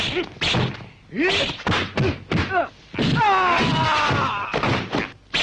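Fight-scene soundtrack of an old martial-arts film: a quick series of dubbed punch and kick thuds mixed with fighters' shouts, with one long cry falling in pitch a little past halfway.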